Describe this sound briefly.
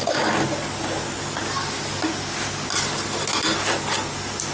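Metal slotted spoon scraping and clinking irregularly against an aluminium cooking pot as chicken, onions and tomatoes are stirred in masala, with a frying sizzle and a steady low hum underneath.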